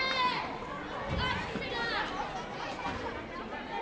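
Children shouting and chattering, with high-pitched calls rising and falling over the talk of a small crowd.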